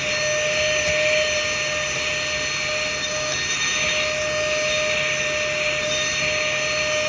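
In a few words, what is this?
vacuum cleaner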